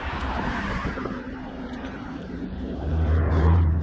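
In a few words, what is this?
car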